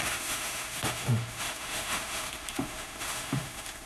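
Plastic bubble wrap crinkling and rustling as it is handled and cut open, with irregular crackles and a sharp snap about a second in.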